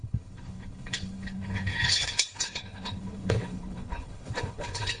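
Scattered metallic clinks and knocks as an aluminum intake manifold and its gasket are handled and shifted, over a steady low hum.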